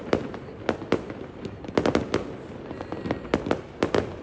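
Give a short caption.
Fireworks display.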